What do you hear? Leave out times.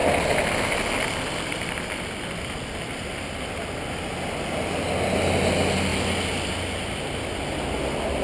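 A line of police vehicles in a procession driving past one after another.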